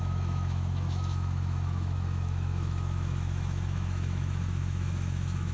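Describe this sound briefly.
Allis Chalmers 5050's three-cylinder diesel engine running steadily while driving a 6-foot Woods Brushbull rotary cutter.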